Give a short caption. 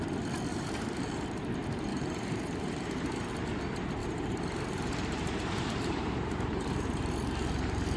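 Steady rushing noise of fast river current.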